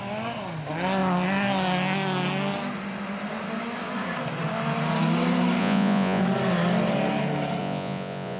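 Several folkrace cars' engines revving hard together while racing, their pitch rising and falling with gear changes and throttle. The sound swells about half a second in and again in the middle.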